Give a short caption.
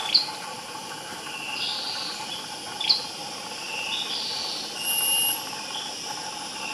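Tropical rainforest ambience.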